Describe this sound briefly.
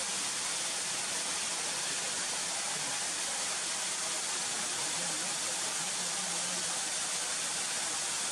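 A tall waterfall, about 98 m high, plunging onto rocks and into a pool: a steady, unbroken hissing rush of falling water.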